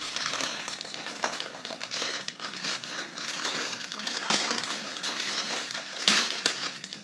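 Clear plastic wrapping of a trading-card starter pack crinkling and crackling as hands pull and tear it open, with a louder crackle about six seconds in.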